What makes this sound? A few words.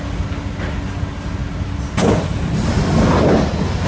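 metro train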